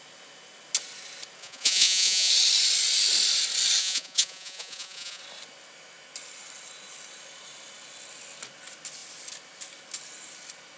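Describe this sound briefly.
Tape-handling shuttle of an HP StorageWorks 1/8 tape autoloader moving along its track under motor drive.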